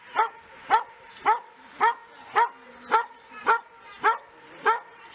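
Border collie barking steadily and rhythmically, nearly two barks a second, at a helper standing in a hiding blind: the bark-and-hold of protection-sport training, where the dog keeps the helper in place by barking.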